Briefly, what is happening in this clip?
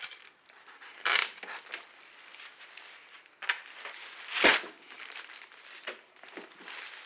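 Handling noise of a phone camera caught behind a fold-out sofa bed: rustling and scraping against fabric and the bed's metal frame, with clinks and several sharp knocks.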